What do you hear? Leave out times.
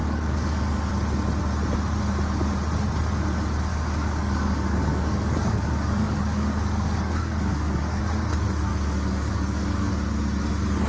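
40 hp EFI Pro-Drive outboard mud motor running steadily at speed while pushing the boat through thick water hyacinths.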